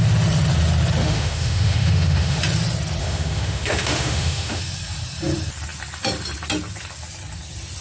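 A puffed puri deep-frying in hot oil in a kadhai, the oil sizzling and bubbling, the sizzle dying down steadily. A few light clicks as a slotted spatula touches the pan.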